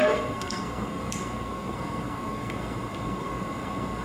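A small metal cup knocks sharply once against a stainless steel mixing bowl while scooping batter, followed by two lighter clinks. A faint steady high hum runs underneath.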